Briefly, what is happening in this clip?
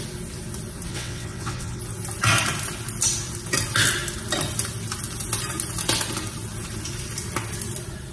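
Irregular small clicks and clatter throughout.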